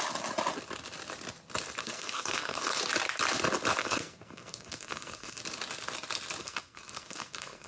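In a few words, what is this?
card pack wrapper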